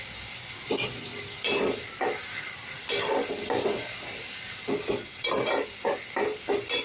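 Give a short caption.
Chopped onions, green chilli and curry leaves sizzling in hot oil in an aluminium pot.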